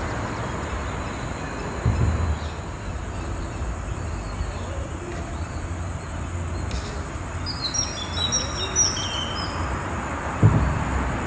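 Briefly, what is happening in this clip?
Wetland ambience.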